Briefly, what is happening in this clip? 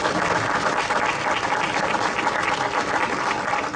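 Audience applauding.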